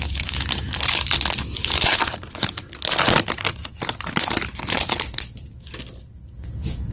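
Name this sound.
foil wrapper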